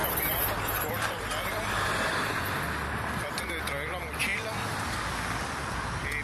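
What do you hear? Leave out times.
Road traffic noise: the steady low running of engines and tyre noise from a line of slow-moving cars and trucks passing close by.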